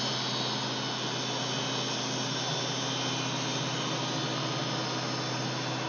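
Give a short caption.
A steady low hum with an even rushing noise over it, unchanging in level.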